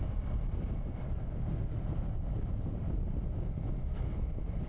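Motorcycle riding along at steady speed: a continuous low rumble of wind buffeting the microphone mixed with the engine running, with no change in pace.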